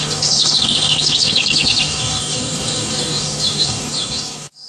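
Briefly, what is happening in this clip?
Summer woodland ambience: a steady, fast-pulsing chorus of insects such as crickets or katydids, with a bird singing short phrases a few times.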